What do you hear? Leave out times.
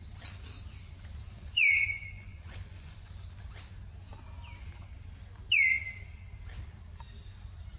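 A high whistled call.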